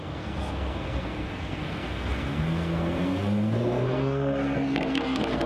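Tuned BMW M2's turbocharged inline-six accelerating past, its exhaust note climbing in pitch from about halfway through. A quick run of exhaust crackles comes near the end.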